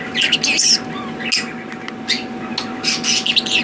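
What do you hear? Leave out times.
Green-cheeked conure chirping and squawking in short bursts, with three sharp kissing smacks among the chirps as it gives kisses.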